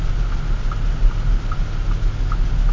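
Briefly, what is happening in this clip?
Audi SQ7's 4.0 TDI V8 diesel and road noise heard from inside the cabin as the SUV slows down from motorway speed: a steady low rumble.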